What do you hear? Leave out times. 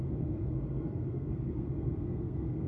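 Boeing 737-800 in flight heard from inside the cabin at a seat beside the wing: the steady drone of its CFM56-7B turbofan engines and the airflow, a deep even hum with a faint high steady whine above it.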